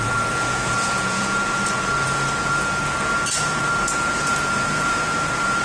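Steady hiss of rain falling during a thunderstorm, over a faint steady high whine. A sharp click comes about halfway through, with a fainter one just after.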